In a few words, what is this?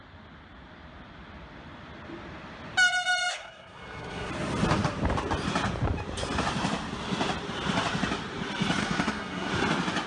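train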